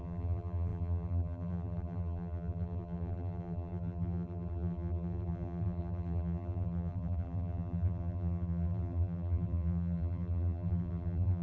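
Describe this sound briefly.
Cabin noise of a Pilatus PC-24 taxiing, its two Williams FJ44 turbofans running steadily at low taxi power over a low rumble.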